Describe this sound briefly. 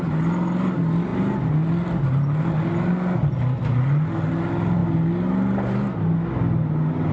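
Off-road Trophy Truck race engines revving hard through a rocky wash. The engine pitch swings up and down again and again as the throttle is worked over rough ground.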